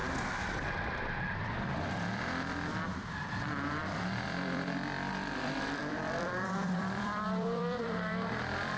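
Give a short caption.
A Volvo drift car's engine revving up and down as it slides sideways on wet asphalt, with some tyre squeal. Under it runs the steady hum of another engine.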